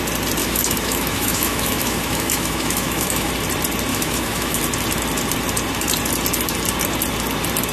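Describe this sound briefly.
Tofu frying in hot oil in a pan: a steady sizzle with frequent small crackles and pops, broken by two brief gaps.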